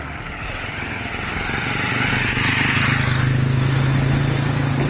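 Small motorcycle-type engine drone, steady in pitch, swelling in over the first couple of seconds and then holding. A rush of noise comes around two to three seconds in as an oncoming motorcycle sidecar tricycle passes close by.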